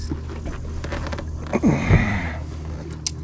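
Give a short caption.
Boat motor idling steadily, with scattered knocks and clatter of handling on the boat and water sloshing and trickling at the hull.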